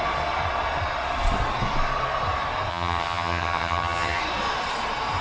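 Football stadium crowd noise from a TV broadcast, steady throughout, with a commentator's voice faint underneath.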